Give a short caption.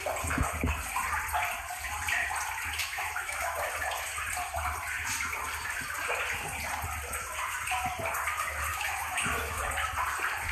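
Water sloshing and swirling around the legs of a person wading through deep water in a flooded mine adit, a steady splashing with a couple of dull knocks.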